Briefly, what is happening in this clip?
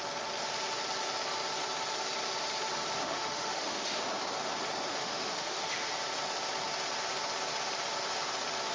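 GM-550 automatic packaging machine running at a constant pace: a steady mechanical hum made of several held tones over a continuous hiss of moving parts.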